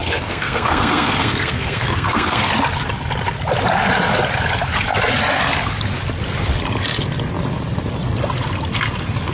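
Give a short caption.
An Asian elephant wading through a shallow river, water sloshing and splashing around its legs in uneven surges as it steps toward the bank.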